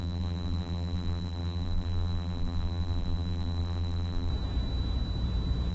묵호 등대 밑에 under the Mukho lighthouse
묵호 등대 밑에_under the Mukho lighthouse...idyll sinister...